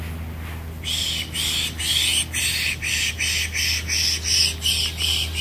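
A person pishing: a quick run of breathy "psh" hisses, about three a second, starting about half a second in and cutting off at the end, a birder's call to draw black-capped chickadees in.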